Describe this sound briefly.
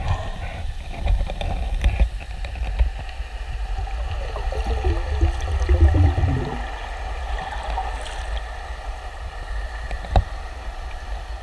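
Muffled underwater noise picked up by a GoPro in its housing.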